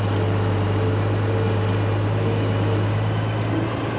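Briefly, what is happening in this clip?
International Harvester 856 tractor engine running steadily as the tractor is driven along a dirt lane, with a strong low engine note throughout.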